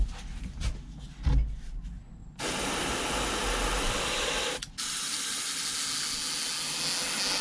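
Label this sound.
airbrush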